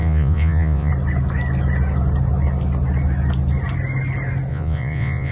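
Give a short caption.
A cat eating wet food from a plate, with faint, irregular wet chewing and licking clicks.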